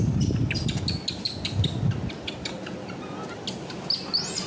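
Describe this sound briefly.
High-pitched squeaks and short chirps.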